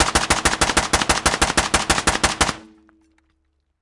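A rifle firing one long rapid burst, about nine evenly spaced shots a second for nearly three seconds, then cutting off.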